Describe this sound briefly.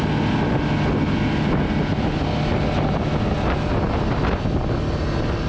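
Motorboat engine running steadily at cruising speed, with wind buffeting the microphone and the rush of water from the hull.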